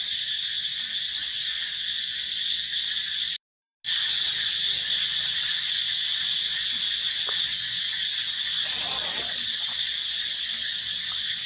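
Steady, high-pitched drone of an insect chorus in the forest, broken once by a brief silent gap about three seconds in.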